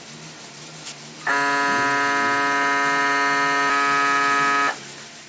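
Compressed-air spray gun spraying finish, with a loud, steady buzzing tone that starts abruptly about one and a half seconds in and cuts off about three seconds later as the trigger is released. Before it there is a quieter hiss with a low hum.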